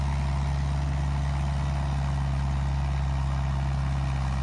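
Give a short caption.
New Holland TD80 tractor's four-cylinder diesel engine running steadily under load as it pulls a blade through paddy-field soil.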